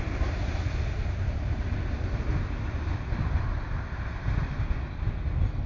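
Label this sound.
jet airliner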